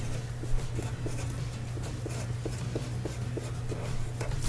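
A pen writing on paper, the tip making short, light scratchy strokes as letters are drawn, over a steady low hum. Near the end comes a louder rustle.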